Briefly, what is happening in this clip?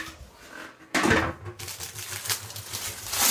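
Clear plastic dome lid of a Stir Crazy popcorn popper being lifted off and handled: a series of light plastic clatters and knocks.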